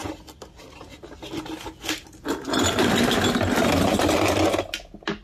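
A load of cut copper magnetron resonating cavities poured into the clear plastic bowl of a kitchen scale, clattering densely for about two seconds, after a few light clicks of handling. A few separate knocks follow as the pieces settle.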